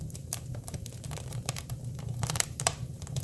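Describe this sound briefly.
Hinoki (Japanese cypress) wood fire crackling, with irregular sharp pops over a steady low rumble.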